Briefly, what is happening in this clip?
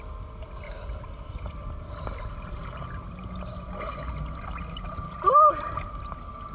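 Muffled underwater sound of a swimming pool heard through a submerged camera.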